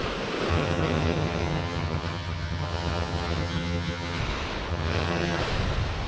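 Small waves breaking and washing up the sand at the water's edge, the hiss of the surf swelling and falling twice. Wind buffets the microphone in low gusts, strongest near the end.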